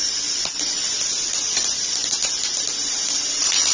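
Mustard, fenugreek and cumin seeds sizzling in hot sesame oil in a kadai, a steady hiss with scattered sharp pops of mustard seeds spluttering. The popping grows quicker and louder near the end as the mustard comes fully to the splutter.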